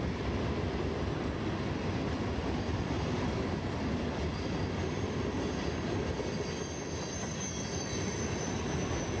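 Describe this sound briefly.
Freight train cars (tank cars, covered hoppers, boxcars and gondolas) rolling past close by at a steady speed: a continuous, even rumble of steel wheels on the rails.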